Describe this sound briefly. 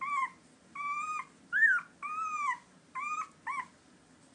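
17-day-old puppies whimpering and squeaking while they nurse.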